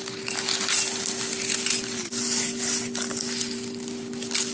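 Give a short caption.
Slime being squeezed and kneaded by hand: sticky crackling and crinkling with sharp clicks, over a steady low hum.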